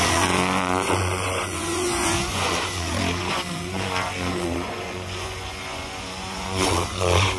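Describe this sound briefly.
Align TB40 electric RC helicopter in flight, its main rotor at about 2750 rpm giving a steady low blade buzz with a motor whine on top. The pitch and loudness swell and fall as it moves.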